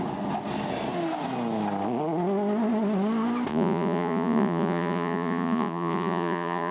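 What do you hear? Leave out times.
1.6-litre turbocharged World Rally Car engines at full throttle. First one high, steady engine note holds.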